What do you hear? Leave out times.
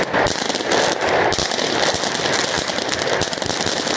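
Keller Monsterbombette, a 50-shot 20 mm consumer fireworks battery, firing shot after shot in quick succession. Its breaking bouquets burst with crackling and coloured stars.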